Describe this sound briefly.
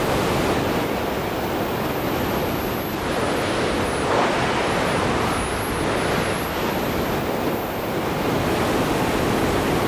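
Loud, steady rush of freefall wind buffeting the camera's microphone during a skydive.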